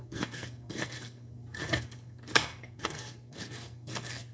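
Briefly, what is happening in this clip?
Kitchen knife chopping vegetables on a cutting board.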